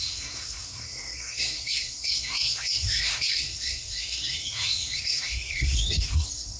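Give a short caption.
Birds chirping and chattering over a steady high drone.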